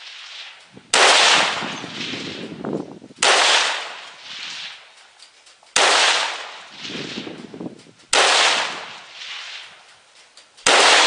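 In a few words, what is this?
rifle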